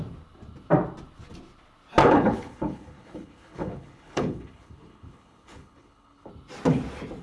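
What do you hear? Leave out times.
Irregular wooden knocks and bangs: a dozen or so separate hits with uneven pauses between them.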